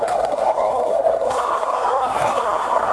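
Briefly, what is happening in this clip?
Skateboard rolling on concrete on bare Hello ABEC 7 bearings with no wheels fitted.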